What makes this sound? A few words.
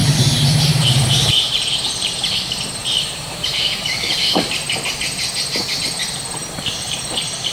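insects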